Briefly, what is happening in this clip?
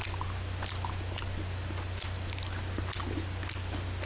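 A person chewing and biting into sauced fried chicken close to a microphone.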